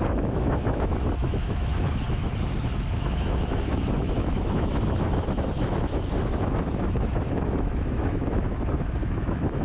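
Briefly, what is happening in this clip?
Steady wind rush buffeting the microphone of a camera carried on a bicycle at racing speed, mostly a low rumble with a hiss above it.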